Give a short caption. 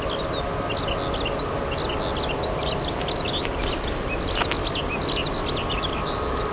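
Many small birds chirping in quick, constant short notes over a steady background hum and low rumble.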